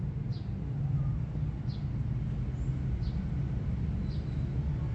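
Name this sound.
chirp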